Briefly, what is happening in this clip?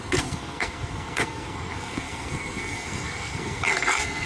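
Spoons and forks clicking against plastic plates while eating.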